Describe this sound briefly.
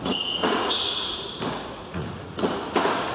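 Squash rally.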